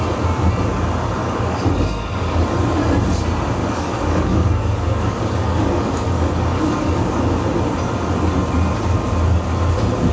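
Penang Hill funicular car running downhill, a steady low rumble of the car and its wheels on the track heard from inside the cabin.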